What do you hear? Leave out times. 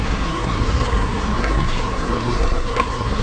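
Rechargeable portable aerator pump running with a steady high hum while its Daiwa Metal Stone R air stone bubbles hard in the water of a small cooler, bubbling as if it were boiling.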